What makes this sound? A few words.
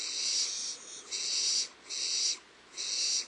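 barn owl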